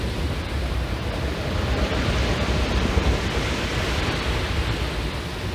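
Surf breaking on a shingle beach, swelling to a wash about halfway through and then easing off, with wind rumbling on the microphone.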